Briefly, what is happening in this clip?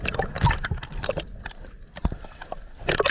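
Sea water sloshing and gurgling around a camera held at and just under the surface as a snorkeler swims and dives, with irregular sharp splashes.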